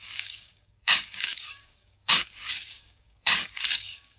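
Shovel digging a pit in the ground: five strokes about every 1.2 seconds, each a sharp crunch into the soil trailed by a softer rustle.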